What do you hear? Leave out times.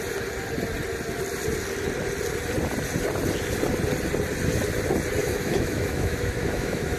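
Riding an electric kick scooter: wind buffeting the microphone over the rumble of the small wheels on a concrete path, with a steady whine from the scooter's electric motor.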